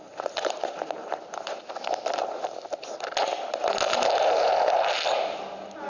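Irregular sharp clicks and crackles, building into a louder, steady scraping noise about three and a half seconds in that fades away near the end.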